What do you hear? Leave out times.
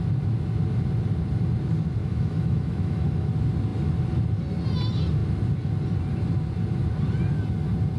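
Steady low engine drone, even in level throughout, with a faint steady hum tone above the rumble.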